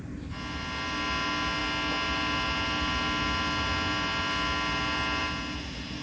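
Matchless Lightning Reverb tube guitar amp with the master all the way up, giving off a faint, steady 120-cycle hum with a buzzy edge that comes up about half a second in and eases near the end. The hum is not excessive, and the technician puts it down to ripple from the amp's old filter capacitors.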